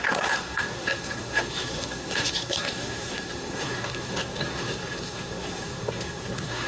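A person chewing food with the mouth closed: a quick cluster of chewing clicks in the first half second, then a few faint mouth sounds, fading to near silence.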